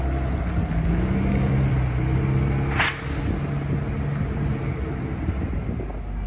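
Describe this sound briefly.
Alexander Dennis Enviro400 double-decker bus's diesel engine pulling past.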